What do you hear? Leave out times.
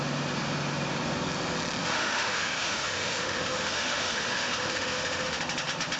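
Tractor-mounted TFVJ INDO forestry mulcher at work: the tractor engine runs steadily under load while the free-swinging hammer rotor spins and shreds trees and brush.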